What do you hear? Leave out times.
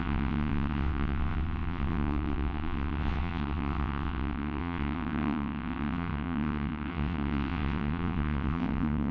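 Eurofighter Typhoon fighter jet's twin EJ200 turbofans roaring as the aircraft banks through a display turn overhead: a loud, continuous deep jet roar that swells and eases slightly.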